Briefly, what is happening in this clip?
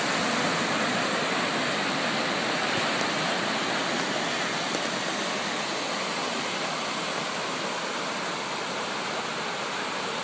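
Ocean surf washing onto a sandy beach, a steady unbroken hiss of breaking waves.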